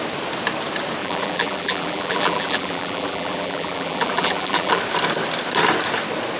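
Crisp fried ragi thattai crackling and clicking as they are picked up and handled on the plate, in two bursts of small dry clicks, the second around four and a half to five and a half seconds in and the louder.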